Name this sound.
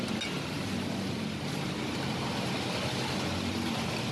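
road traffic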